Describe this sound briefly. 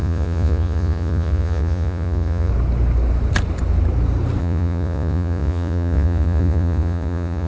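Wind buffeting the microphone, a steady, gusty low rumble, with a few faint clicks as the angler handles the hook and reel.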